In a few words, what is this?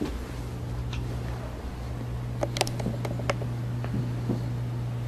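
room tone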